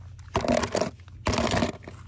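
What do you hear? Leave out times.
Small toy cars clattering and clinking as they are dropped and jostled into a plastic tub, in four short bursts of rattling.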